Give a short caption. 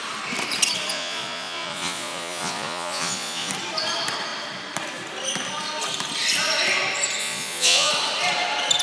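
Basketball game in a gym: a hubbub of spectators' and players' voices, with a basketball bouncing on the court and scattered sharp clicks.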